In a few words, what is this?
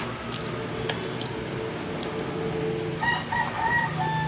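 bird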